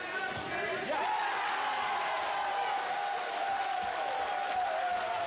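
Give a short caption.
Futsal being played in a sports hall: ball kicks and bounces echoing off the hard floor, mixed with players and bench members shouting.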